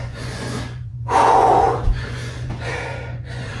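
A man breathing hard through the mouth from the exertion of bodyweight squats: a series of heavy, noisy breaths, the loudest about one and a half seconds in.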